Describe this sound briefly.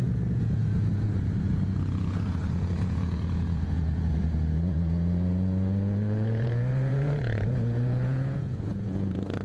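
Motorcycle engine heard from the rider's seat, running at steady cruising revs.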